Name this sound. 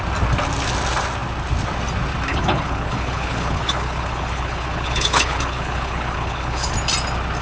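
engine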